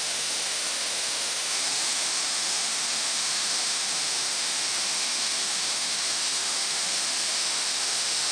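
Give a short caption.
A tall waterfall making a steady rush of falling water, with no break or change.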